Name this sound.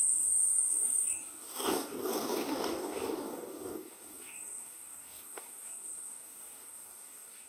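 skateboard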